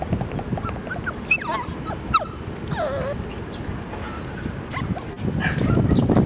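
Shiba Inu puppy whimpering: a few short, high whines that slide up and down in pitch. Then a low rumbling noise near the end.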